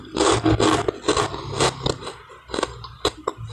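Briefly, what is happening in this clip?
A bite into buttered toast made from a French bread roll.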